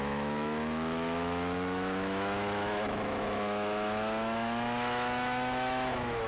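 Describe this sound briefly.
KTM EXC 125's two-stroke single-cylinder engine under hard acceleration, its pitch climbing through each gear and dropping back at every upshift. Wind rushes over the helmet-mounted microphone.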